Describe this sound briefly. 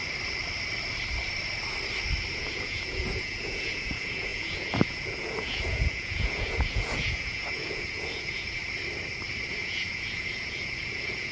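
Night chorus of crickets and other insects singing steadily in two high, unbroken pitches.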